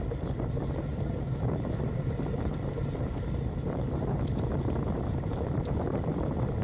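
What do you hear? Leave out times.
Steady wind rush and road noise on the microphone of a handlebar-mounted Cycliq Fly12 CE bike camera while a road bike is ridden at about 30 km/h.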